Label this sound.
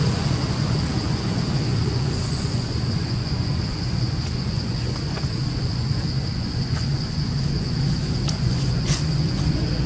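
vehicle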